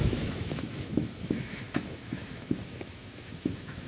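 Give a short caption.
Marker pen writing on a whiteboard: a faint run of short strokes and taps as a word is written out.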